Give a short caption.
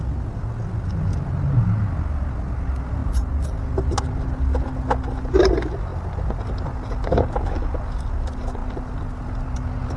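Several sharp knocks and light clicks as bundled wiring cables are handled and pushed along inside a fiberglass boat hull, over a steady low outdoor rumble.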